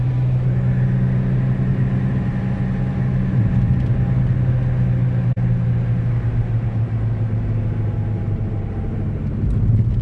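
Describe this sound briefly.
Volkswagen Polo driving, heard from inside the cabin: a steady engine drone with tyre and road noise, its pitch shifting a little as the speed changes.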